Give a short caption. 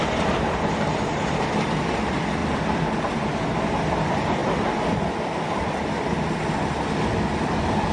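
A Freightliner Class 70 diesel locomotive passes at speed.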